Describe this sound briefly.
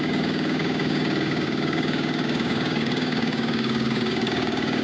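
Honda CRF250R dirt bike's single-cylinder four-stroke engine idling steadily on the stand.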